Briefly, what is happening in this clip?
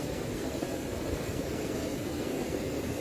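Strong typhoon wind blowing steadily, with wind buffeting the microphone in a low rumble.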